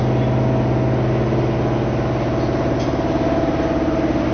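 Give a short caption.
MAXIS automatic carpet washing machine running, its row of disc brushes working over a carpet: a steady motor hum with light ticks now and then.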